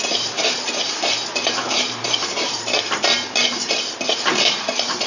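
Metal spatula scraping and clinking against a metal kadai as coarse rock salt is stirred and dry-roasted, with irregular scrapes and clicks as the crystals skitter across the pan.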